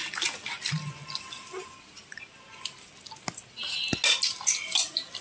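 Steel spoon knocking and scraping against a stainless steel plate while stirring chicken biryani, with a cluster of sharp clinks a little after three and a half seconds in and a few softer knocks near the start.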